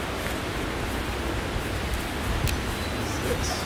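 Steady rushing of a river's running water, with a low rumble underneath and a faint click or two.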